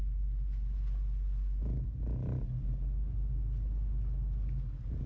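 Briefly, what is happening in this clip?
Sightseeing boat's engine running steadily, a low drone heard from the bow deck.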